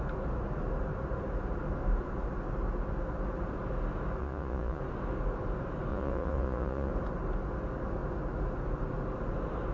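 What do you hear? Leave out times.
Steady low rumble of a car driving along, engine and tyre noise heard from inside the cabin.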